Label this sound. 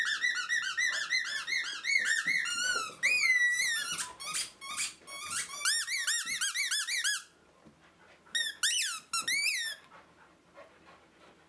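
squeaky toy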